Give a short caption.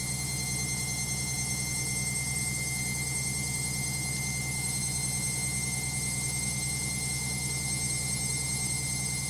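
LOGIK front-loading washing machine on its intermediate spin, the drum turning at a steady speed. The motor gives a steady low hum with steady high-pitched whining tones over it.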